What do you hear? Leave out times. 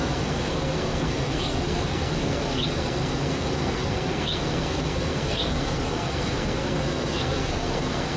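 Mountain stream rushing steadily over rocks.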